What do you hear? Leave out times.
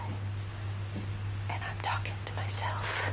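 A woman whispering a few soft, breathy words close to the microphone, over a steady low electrical hum.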